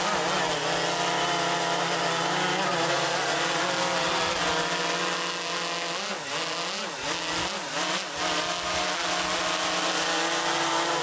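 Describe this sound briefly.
DJI Phantom 3 quadcopter's brushless motors and propellers buzzing in flight, a steady whine of several tones.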